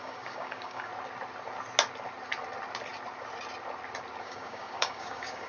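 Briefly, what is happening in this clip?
A thick tamarind gravy bubbling in a steel pot on an induction cooktop, with scattered small pops and the occasional clink of a ladle against the pot, over a steady hum.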